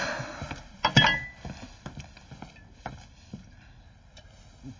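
A short hiss, then a sharp knock with a brief ringing tone about a second in, followed by scattered light taps and clicks.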